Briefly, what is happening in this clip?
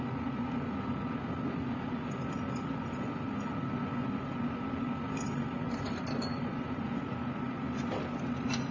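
Laminar air flow cabinet's blower running with a steady hum.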